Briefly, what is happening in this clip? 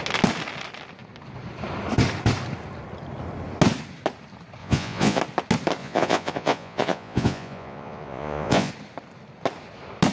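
Aerial fireworks display: a steady run of shell bursts, sharp bangs, some in quick crackling clusters.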